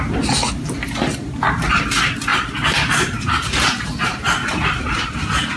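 Dog panting in quick, uneven breaths, about three a second.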